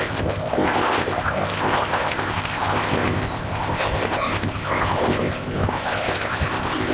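Moving through floodwater: water swishing and splashing over a steady low rumble, with scattered small splashes and knocks.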